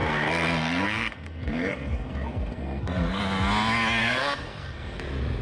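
Enduro motorcycle engines revving hard as two riders pass close one after the other, each a rising, wavering pitch that lasts about a second and a half; the second starts about two and a half seconds in.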